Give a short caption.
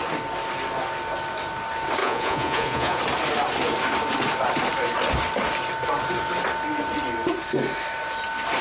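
A steady high-pitched hum runs under indoor room sound: scattered knocks and clicks from handling and movement, with faint voices in the background.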